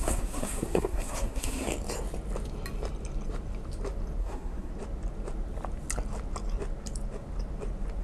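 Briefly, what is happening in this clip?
Close-up eating sounds: biting into a sauce-coated ear of boiled corn on the cob, with crunching, chewing and small wet mouth clicks.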